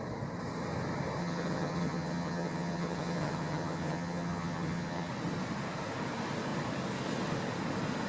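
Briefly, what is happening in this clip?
Heavy storm surf breaking against rocks, a steady low rushing noise, with wind blowing across the microphone.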